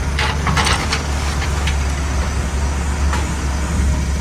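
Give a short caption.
Heavy diesel engine running steadily at low revs, a deep continuous rumble. A few sharp knocks and clatters sound over it at scattered moments.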